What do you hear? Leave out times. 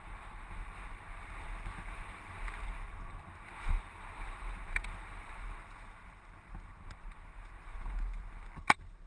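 Downhill mountain bike riding fast down a dirt forest trail: tyres rumbling over the ground and wind rushing over the microphone, with a few sharp knocks and rattles from the bike over bumps.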